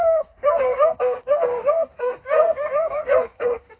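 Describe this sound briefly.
Rabbit hounds giving tongue on a rabbit's trail.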